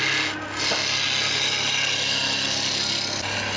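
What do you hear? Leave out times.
Wood lathe spinning a spindle blank while a hand-held turning tool cuts it: a steady hissing scrape of shavings peeling off over the lathe's low hum, broken by a few short gaps.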